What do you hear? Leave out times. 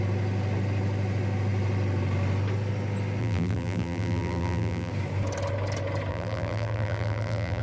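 JCB backhoe loader's diesel engine running steadily while the backhoe digs and loads soil, with a few short knocks from the bucket and boom.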